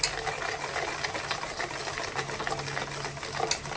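Wire whisk beating flour into cake batter by hand in a stainless steel bowl: a quick, even rattle of the wires clicking against the metal.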